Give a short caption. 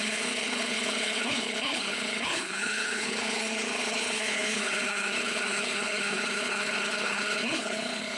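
OFNA X3 Sabre RC car's small nitro glow engine running fast and steady with a high buzzing note.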